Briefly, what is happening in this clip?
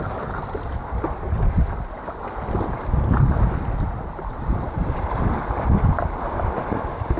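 Sea water lapping and slapping against the hull of a small drifting boat, in uneven swells, with wind buffeting the microphone and a few small knocks.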